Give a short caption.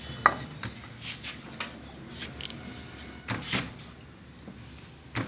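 Wooden rolling pin knocking and clattering on a granite countertop while dough is rolled out and handled. There are several separate knocks.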